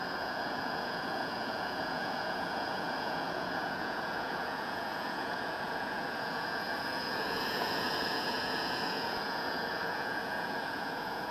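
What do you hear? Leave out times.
Mini propane-butane canister stove burning at high flame.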